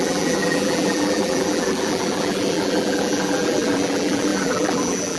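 Hoover Power Scrub XL carpet cleaner running: a steady motor whir with a thin high whine that holds level throughout.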